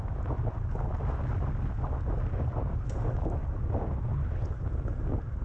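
Wind buffeting the microphone of an electric moped riding along a gravel byway, a heavy steady rumble, with frequent short crunches and knocks from the tyres and frame over the bumpy gravel.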